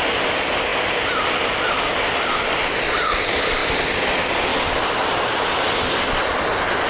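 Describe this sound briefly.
Small waterfall pouring over granite ledges into a pool: a steady rush of falling water.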